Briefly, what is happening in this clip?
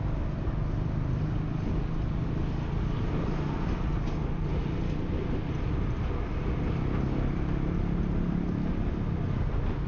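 Rushing wind and road noise on the microphone of a camera riding on a moving bicycle, with street traffic alongside.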